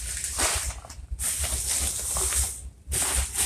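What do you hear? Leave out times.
Crumpled packing paper and a plastic bag rustling and crinkling in irregular bursts as a cardboard box is unpacked by hand.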